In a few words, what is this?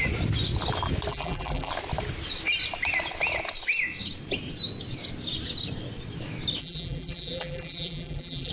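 cow drinking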